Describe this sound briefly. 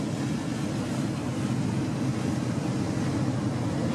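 Passenger ferry's engine running with a steady low drone, heard from on board, under a steady hiss.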